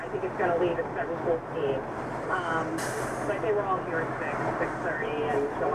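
Talk-radio speech playing inside a truck cab over the truck engine's steady low hum, with a short hiss about two and a half seconds in.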